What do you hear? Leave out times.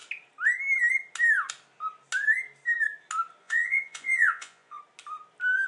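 Cockatiel whistling a long tune of clear notes that rise and fall in arches, one after another.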